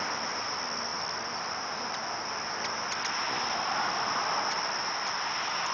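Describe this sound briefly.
Steady, unbroken high-pitched drone of summer insects such as crickets.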